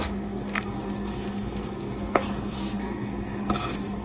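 A wooden spoon stirs a pot of thick lentil soup, with a few light knocks of the spoon against the metal pot. A steady low hum runs underneath.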